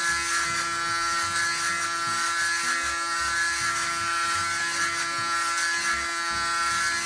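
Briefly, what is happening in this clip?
Electric hair clippers running steadily at one constant pitch while cutting short hair on the back and sides of a head.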